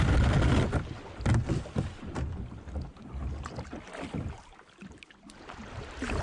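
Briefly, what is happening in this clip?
Water splashing and rushing around a kayak's hull as it runs a shallow riffle, swelling and fading unevenly.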